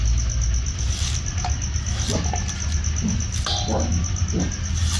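Short, irregular scrapes of a knife stripping kernels off a hard, mature ear of corn into a metal bowl, about half a dozen strokes. Under them a steady, fast, high chirping runs on.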